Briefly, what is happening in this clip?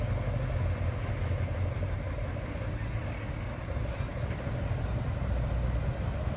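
Vintage truck's diesel engine running, a steady deep rumble.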